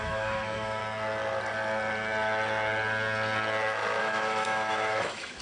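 Battery-electric drive of a remote-control wooden model speedboat running at speed: a steady, unchanging whine that cuts off suddenly about five seconds in.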